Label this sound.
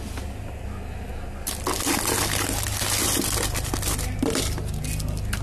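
plastic bag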